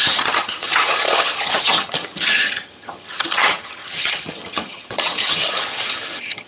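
A hardcover picture book being handled and closed: pages turning and its plastic-covered dust jacket rustling and crinkling, with a few sharp taps. The handling stops about six and a half seconds in.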